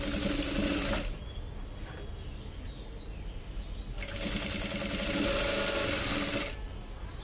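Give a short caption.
Industrial single-needle sewing machine stitching a band collar onto a shirt in three short runs, with pauses between them as the fabric is repositioned.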